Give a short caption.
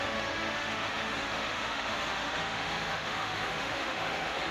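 Belarus 510 tractor's diesel engine running steadily.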